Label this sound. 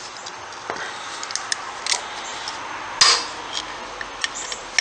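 pliers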